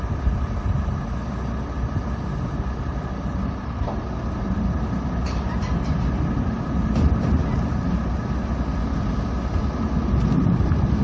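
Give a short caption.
Diesel engine of the crane lifting the wall panels, running steadily as a low rumble that swells now and then, with a few faint clicks.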